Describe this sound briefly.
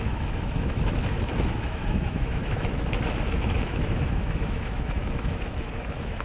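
Wind buffeting the action camera's microphone while a mountain bike rolls along a gravel road, with a constant crackle of the tyres crunching over loose stones.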